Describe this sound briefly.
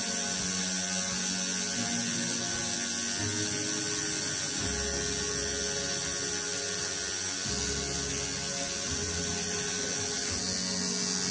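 Home-rebuilt coil tattoo machine with a single needle buzzing steadily while lining lettering into skin.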